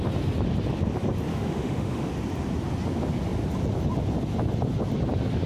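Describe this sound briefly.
Wind buffeting the microphone in a steady low rumble, with ocean surf washing in behind it.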